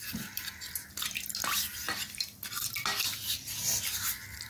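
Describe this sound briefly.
Water splashing and dripping in a steel bowl as a broken terracotta saucer is rubbed and rinsed by hand: irregular small splashes and drips.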